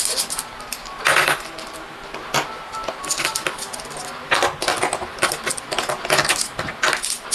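Philippine five-peso coins clinking against one another as they are counted by hand and stacked on a tabletop, in irregular runs of sharp clicks.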